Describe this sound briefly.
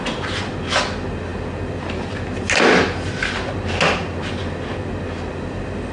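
Plastic and metal tricycle parts being handled and pushed together: a string of sharp clicks and knocks.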